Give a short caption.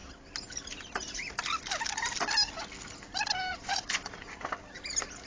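Many short, high-pitched chirps and squeaks from small animals calling, scattered throughout.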